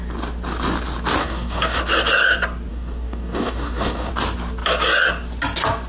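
Serrated bread knife sawing through the crust of a freshly baked egg-white baguette: two bouts of quick back-and-forth strokes, with a couple of sharp taps near the end.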